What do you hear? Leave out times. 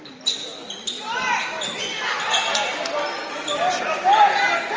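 A basketball bouncing on a hardwood gym floor, with voices shouting and echoing around the gym.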